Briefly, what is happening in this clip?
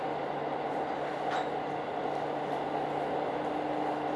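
Diesel railcar running at speed through a tunnel, a steady rumble of engine and wheels on rail heard from inside the front cab.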